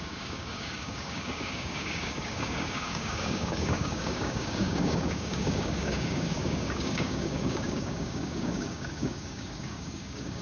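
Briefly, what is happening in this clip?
GWR 4575 class 'Small Prairie' 2-6-2 tank steam locomotive 5553 passing close by at slow speed.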